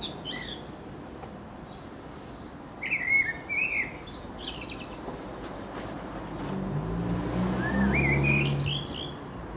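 A common blackbird singing: three phrases, each a low fluty warble followed by a thin, high twitter. A low drone swells under the last phrase.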